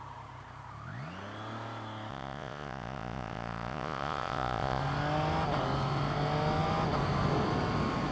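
Triumph Street Triple RX's 675 cc three-cylinder engine pulling away: the revs climb sharply about half a second in, dip briefly, then rise again and settle into a steady, louder run.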